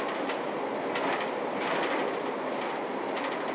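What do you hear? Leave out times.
Cabin noise inside a Škoda 14Tr17/6M trolleybus under way: a steady rumble of road and body noise, broken by a few short knocks and rattles.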